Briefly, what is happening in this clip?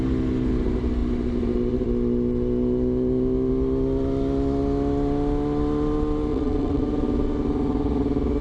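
Kawasaki Ninja ZX-10R's inline four-cylinder engine running under way as the bike rides through traffic. Its note rises and falls gently with the throttle, with a few brief breaks where the pitch steps.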